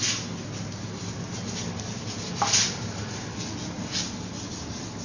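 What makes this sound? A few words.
toilet bowl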